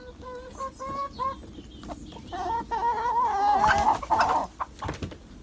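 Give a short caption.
Domestic hens clucking and calling in short bouts, several times over.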